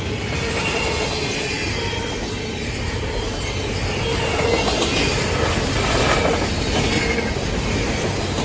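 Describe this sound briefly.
Double-stack intermodal container train's well cars rolling past close by: a steady rumble of steel wheels on rail, with clacking as wheelsets cross the track.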